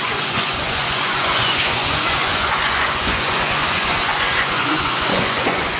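Electric 1/10-scale 2WD racing buggies running on a dirt track: the high whine of their brushless motors and gears rises and falls as they accelerate and brake, over a steady hiss of tyres on dirt.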